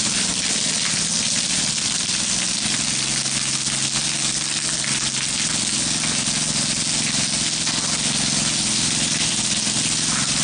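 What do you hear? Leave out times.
Water jet from a hose spraying onto the wet concrete floor and pooled water of a crocodile pen, a steady hiss and splatter with a low steady hum underneath.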